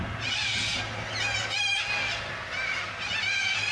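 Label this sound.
galah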